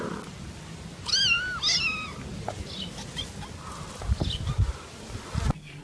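Two short, high-pitched kitten meows in quick succession about a second in, each rising and then falling in pitch. A few low thumps follow later.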